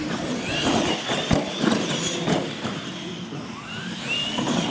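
Radio-controlled monster trucks racing on a concrete floor: short rising motor whines as they speed up, with clatter and knocks from the trucks and a sharp thud about one and a half seconds in.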